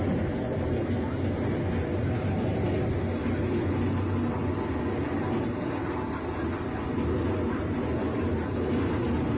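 Maize thresher running: a loud, steady mechanical noise that holds the same level throughout.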